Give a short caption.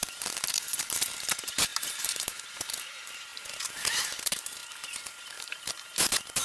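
Workshop handling noises: an irregular run of clicks, rattles and scrapes as plastic controller boxes, screws and electrical cords are handled and fitted to a board.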